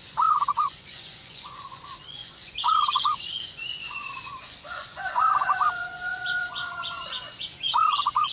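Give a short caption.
Zebra dove calling.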